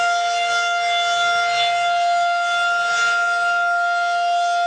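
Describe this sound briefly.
Federal Signal 2001-SRN rotating tornado siren sounding a steady, unwavering tone during a scheduled test, its loudness swelling and easing slightly as the horn turns.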